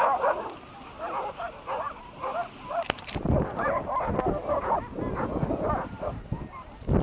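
A pack of sled dogs barking and yipping excitedly, many short high calls overlapping without a break. A few low thumps on the microphone come about three seconds in and near the end.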